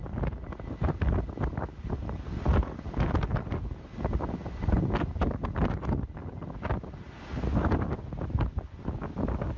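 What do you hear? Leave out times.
Storm-force wind buffeting the microphone in loud, gusty blasts, over rough sea.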